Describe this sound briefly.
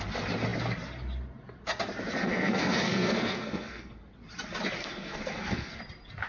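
Brushless electric drive motors and rubber tracks of a remote-controlled tracked mowing robot as it drives and turns, the gasoline cutting engine not yet running.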